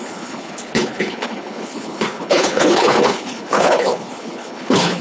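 Kitchen utensils and dishes being handled on a counter: a few sharp knocks and short bursts of clattering.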